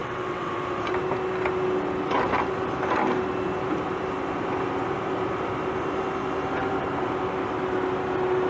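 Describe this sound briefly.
JCB 3DX backhoe loader's diesel engine running steadily with a held whine while it digs and swings its bucket.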